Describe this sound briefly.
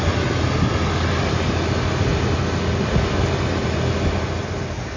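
Diesel engines of a New Holland combine harvester and a John Deere tractor with a grain cart running steadily.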